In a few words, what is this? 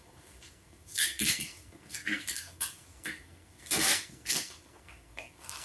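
wrapping paper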